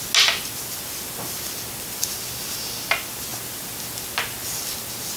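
Wooden knitting needles clicking against each other while purling a row: a few sharp ticks spaced about a second apart, the first the loudest, over a faint low hum.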